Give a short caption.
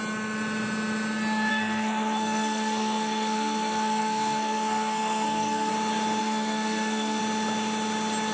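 Wood shaper (spindle moulder) running with a steady hum while its cutter shapes a profile along a wooden rail fed past the fence.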